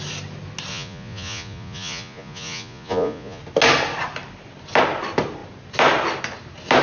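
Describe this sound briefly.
Julienne peeler drawn down a cucumber stroke after stroke, each pull a short rasp as the serrated blade shreds the flesh into thin strips.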